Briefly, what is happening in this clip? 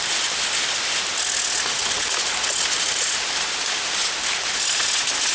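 Paintbrush scrubbing paint onto cardboard.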